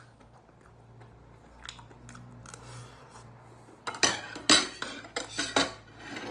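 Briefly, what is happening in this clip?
Metal cutlery clinking and scraping on a dinner plate as a knife and fork cut through grilled meat and a spoon scoops rice. Irregular clinks and scrapes.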